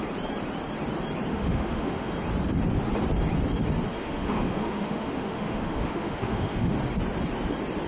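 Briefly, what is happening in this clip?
Floodwater rushing in a fast, churning torrent down a street, a steady rushing noise, with wind gusting on the microphone.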